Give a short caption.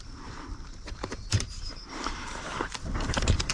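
Plastic quick-clips of a dome awning being snapped onto its poles.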